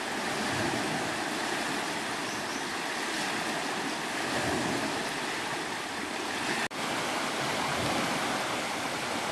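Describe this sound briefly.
Running water, a stream or waterfall, rushing steadily.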